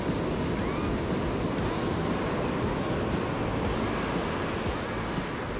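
Ocean surf washing on a sandy beach with wind buffeting the microphone: a loud, steady rush. A few faint, short whistling glides rise and fall above it.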